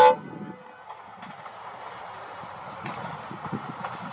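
A locomotive's horn sounding, cutting off about a third of a second in, then a passing train's wheels clattering over the rails with irregular clicks, growing louder near the end.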